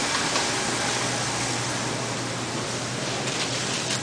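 Steady hiss with a constant low hum: the background noise of a supermarket aisle beside open refrigerated display cases, with a few faint ticks near the end.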